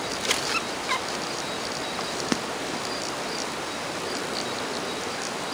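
Budgerigars chirping faintly over a steady hiss, with a few louder short calls in the first second or so. A single sharp click comes about two and a half seconds in.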